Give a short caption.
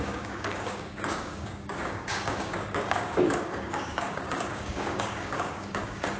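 Table tennis forehand rally: the plastic ball clicks in a quick, even rhythm as it is struck by the paddles and bounces on the table, with no break in the exchange.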